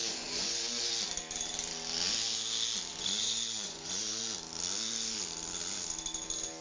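Pneumatic stone-carving hammer driving a tooth chisel into marble: a continuous rapid buzz of blows with hissing air, its pitch rising and falling over and over. It stops shortly before the end.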